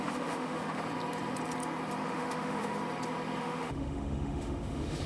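Steady background hum and hiss of room tone with a few faint constant tones, shifting abruptly to a different background about three and a half seconds in.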